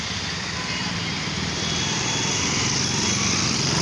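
Busy city street traffic: a steady rumble of passing vehicle engines that grows louder toward the end.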